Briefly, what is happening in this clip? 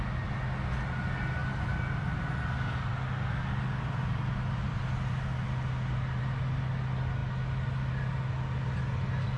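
Large diesel mining haul trucks running and driving past, a steady low engine drone.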